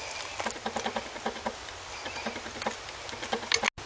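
Light scattered clicks and rustles of handling, with two sharp clacks close together near the end, then the sound cuts off abruptly.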